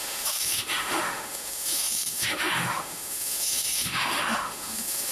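Dry, gritty sand-cement mix with small stones being raked, scooped and crushed by bare hands on a hard floor: several crunching, grainy swishes in a row, each under a second, with grit skittering on the concrete.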